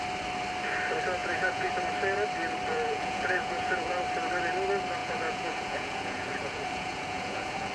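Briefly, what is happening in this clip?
Flight-deck noise of a Bombardier CRJ-200 regional jet on final approach: a steady rush of airflow and engine noise.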